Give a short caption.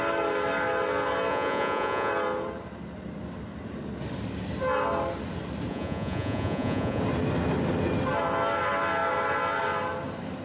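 Nathan P5 horn on a Norfolk Southern Dash 9 (C44-9W) locomotive sounding the grade-crossing signal, long, long, short, long, while the double-stack intermodal train rolls past with wheels clacking over the rail joints.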